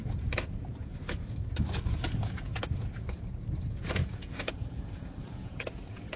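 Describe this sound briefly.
Interior of a vehicle driving over snow-covered lake ice: a steady low rumble of engine and tyres, with frequent sharp clicks and rattles from loose things in the cab as it bounces along the ruts.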